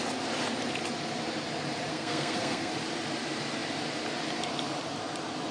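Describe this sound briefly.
Steady running noise of a GO Transit commuter train coach in motion, heard from inside the passenger cabin: an even low rumble and hum.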